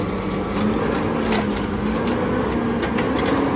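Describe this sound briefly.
Peterbilt automated side-loader garbage truck working a curbside cart: the engine revs up and down again and again as the hydraulic arm lifts, dumps and lowers the cart, with sharp knocks and bangs of the cart and lid.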